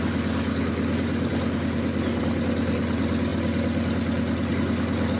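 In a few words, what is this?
aircraft engine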